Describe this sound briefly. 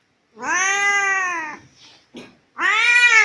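Tabby house cat meowing.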